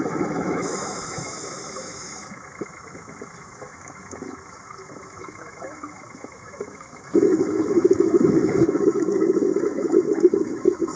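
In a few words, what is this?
scuba regulator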